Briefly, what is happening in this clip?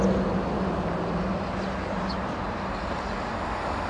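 Steady outdoor rumble of traffic and wind.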